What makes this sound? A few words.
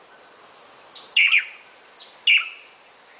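manakin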